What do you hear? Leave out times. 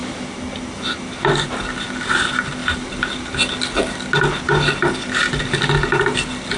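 Metal offset spatula spreading and smoothing cream cheese frosting on a cake on a metal turntable.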